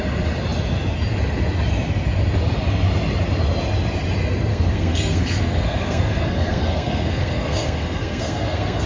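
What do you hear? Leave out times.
Florida East Coast Railway freight train of intermodal well cars and flatcars rolling past: a loud, steady rumble of steel wheels on rail, with a thin high wheel squeal.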